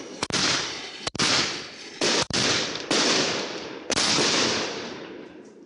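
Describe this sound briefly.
Aerial fireworks bursting overhead at close range.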